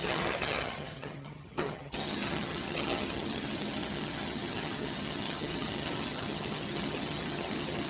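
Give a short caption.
Commercial kitchen dishwashing.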